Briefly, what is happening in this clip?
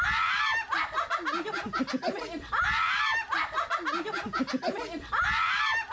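People laughing hard and shrieking with laughter.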